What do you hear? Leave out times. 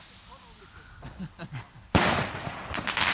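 Firework rocket.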